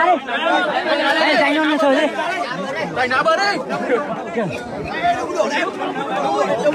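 Speech only: several people talking at once, a crowd's chatter.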